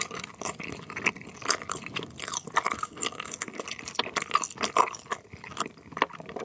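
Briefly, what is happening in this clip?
Close-miked chewing of a Trolli Planet Gummi, a soft, springy gummy candy with a runny jam filling.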